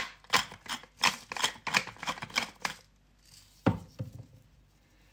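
Hand-twisted pepper mill grinding black peppercorns over the meat: a quick run of about a dozen short gritty crunches that stops about three seconds in. About four seconds in come two soft thuds as a hand pats and rubs the seasoning into the pork.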